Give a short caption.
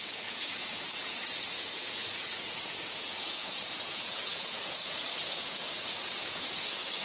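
Heavy rain falling steadily, with runoff water pouring off a roof edge and splashing onto the wet ground.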